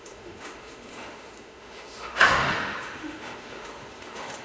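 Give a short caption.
Cutting horse's hooves working in deep arena sand as it runs and turns with a cow.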